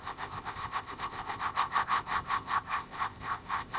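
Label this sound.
paintbrush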